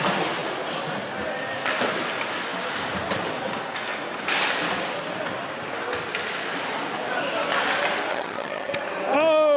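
Ice hockey play in a rink: skates scraping and sticks and puck clacking over spectator chatter, with a few sharp knocks, the loudest about halfway through.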